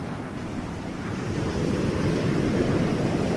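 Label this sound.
ocean waves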